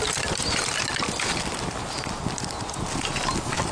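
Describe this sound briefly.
Dry twigs and kindling crackling and snapping at a small campfire as it is fed by hand.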